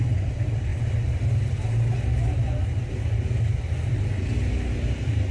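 Steady low rumble, with faint voices in the background.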